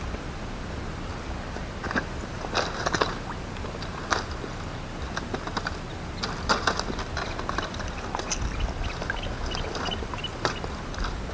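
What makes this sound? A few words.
handling noise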